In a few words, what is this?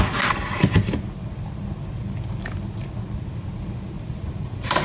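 spoon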